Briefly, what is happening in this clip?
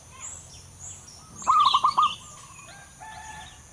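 Male zebra dove cooing.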